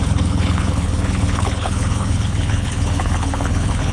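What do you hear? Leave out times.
Buick Grand National's turbocharged V6 idling as the car creeps slowly across gravel.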